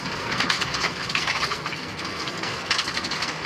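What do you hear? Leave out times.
Loose gravel and stones pelting the underside and wheel arches of a Nissan Micra rally car driven flat out on a gravel road, heard from inside the cabin: a dense, continuous crackle and hiss of tyres on stones.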